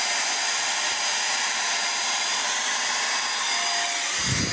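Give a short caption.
Bolde Super Hoover Turbo handheld vacuum cleaner running with a steady high motor whine and strong suction, the motor working again after its repair.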